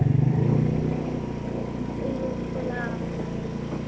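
Small motorcycle's engine running as it is ridden, a low rumble that eases off about a second in.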